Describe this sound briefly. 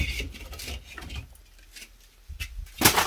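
Split firewood being pulled from a stacked woodpile: wood scraping and rustling against wood.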